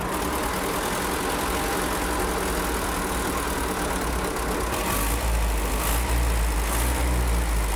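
Rebuilt Morris Armoured Car engine running on a workshop test stand, steady and a little louder from about five seconds in.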